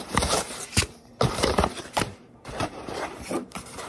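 Cardboard shipping box being opened by hand: flaps and packaging scraping and rustling, with several sharp cardboard snaps and clicks.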